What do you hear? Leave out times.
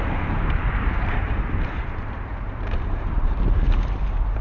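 Mountain bike riding over a leaf-covered forest trail: steady rushing noise of wind on the microphone and tyres on the ground, under a low rumble with a few small clicks and rattles.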